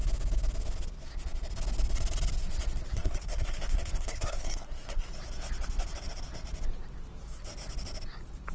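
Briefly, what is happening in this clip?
Graphite pencil shading on drawing paper.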